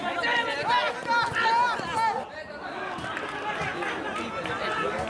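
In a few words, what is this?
crowd voices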